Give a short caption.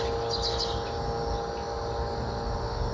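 Outdoor ambience: insects trilling steadily.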